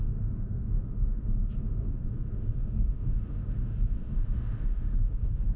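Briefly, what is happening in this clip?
Car driving slowly, a steady low rumble of engine and road noise throughout.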